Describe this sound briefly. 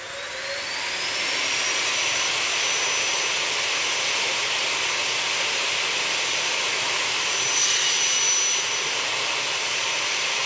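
Blade motors of a double-head cut-off saw with 530 mm carbide-tipped blades spinning up.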